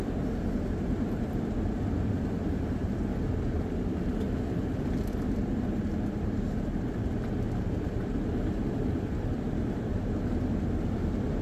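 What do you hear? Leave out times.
Steady engine and road noise of a vehicle cruising on a paved road, heard from inside the cabin as a constant low rumble.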